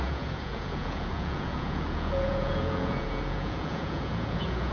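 Interior running sound of a 2007 Nissan Diesel Space Runner RP city bus moving slowly on a snowy street: the diesel engine's low drone with road noise, and a brief steady whine a little over two seconds in.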